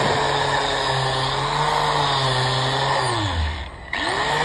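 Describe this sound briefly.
Angle grinder with a wire cup brush scrubbing a steel narrowboat hull, stripping old blacking and corrosion back towards bare metal.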